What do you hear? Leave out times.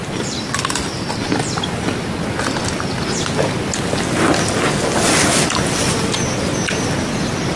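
People eating a meal: kerupuk crackers crunching, with scattered sharp clicks and rustles.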